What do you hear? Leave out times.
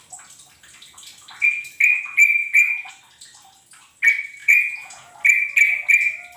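Yellow-vented bulbul singing.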